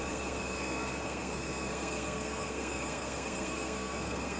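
CNC machine spindle running steadily with an inertia-style Autofacer back spotfacing tool cutting a metal casting: a constant hiss of cutting and machine noise with a steady whine at several pitches over it.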